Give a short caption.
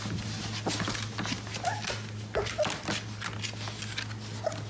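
Newborn-stage yellow Labrador retriever puppies, 18 days old, whimpering and squeaking.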